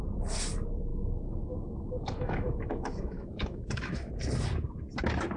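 Steady low engine and road rumble inside a car's cabin as it creeps into a parking space. A brief hiss comes about half a second in, then from the middle onward a run of sharp clicks and knocks, with a loud thump near the end.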